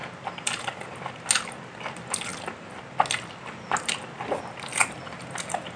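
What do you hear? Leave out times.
Close-up eating sounds of polao rice and chicken curry eaten by hand: chewing and soft wet mouth smacks, with fingers squishing rice on the plate, as irregular short clicks.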